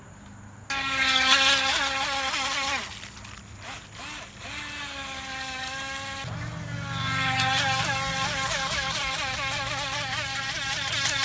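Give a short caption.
Water-cooled motor of a UDI radio-controlled toy speed boat running at speed: a high, buzzing whine that wavers in pitch as the boat speeds up, slows and turns.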